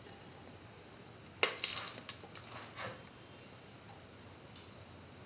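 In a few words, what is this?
cooking pot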